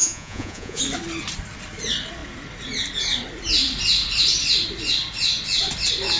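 A rapid run of high, falling chirps, about four or five a second, starting about halfway through and stopping shortly before the end, with scattered single chirps before it. Pigeons coo softly and low underneath.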